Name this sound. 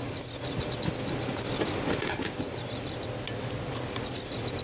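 chirping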